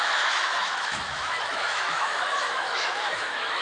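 Studio audience laughing, many voices together at a steady level, with a low thump about a second in.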